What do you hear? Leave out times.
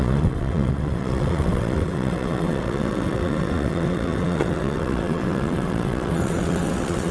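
SEPTA Kawasaki light-rail trolley rolling slowly past on street track, with a steady low hum of its running gear and equipment.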